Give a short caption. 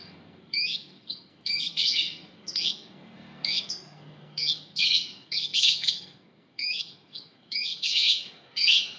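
A flock of Fischer's lovebirds chirping.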